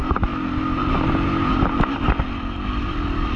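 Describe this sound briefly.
A 2021 Husqvarna FE350's single-cylinder four-stroke engine running hard while ridden off-road, its note rising and falling again and again as the throttle opens and closes and it shifts through the gears.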